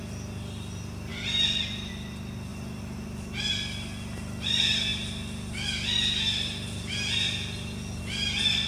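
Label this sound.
animal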